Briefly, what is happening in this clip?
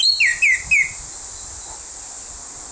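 Orange-headed thrush singing.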